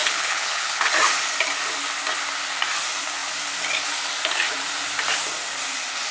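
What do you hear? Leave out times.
Sliced beetroot, onion and green chillies sizzling in an earthenware pot while a metal ladle stirs them, with the ladle scraping and knocking against the pot now and then.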